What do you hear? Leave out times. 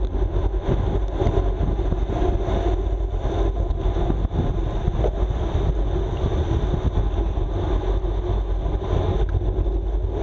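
Steady wind rush and road noise from a road bike ridden at race speed, with a heavy low rumble of wind buffeting the microphone.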